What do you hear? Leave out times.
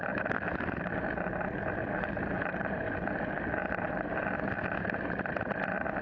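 Mountain bike rolling fast down a dirt trail, heard from a camera mounted on the bike.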